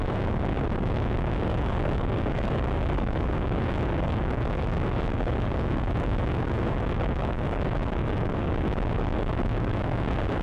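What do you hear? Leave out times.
Bass boat running at speed: a steady, loud rush of wind on the microphone mixed with the outboard motor and the hull on the water.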